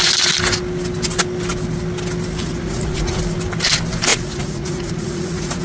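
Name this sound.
spray can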